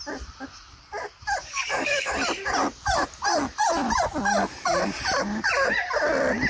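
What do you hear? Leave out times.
A litter of pit bull puppies play-fighting, with many short, overlapping growls, whines and yips.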